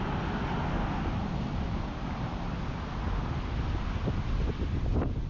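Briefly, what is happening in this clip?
Street ambience of road traffic passing on a city street, with wind buffeting the microphone: a steady low rumble that swells now and then as vehicles go by.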